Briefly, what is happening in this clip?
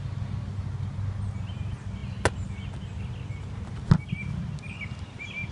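An American football being punted.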